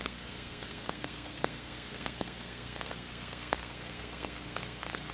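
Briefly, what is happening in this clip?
Steady hiss and low hum of analog videotape playback.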